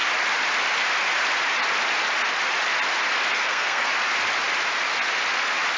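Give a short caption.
Large concert-hall audience applauding: dense, steady clapping without a break.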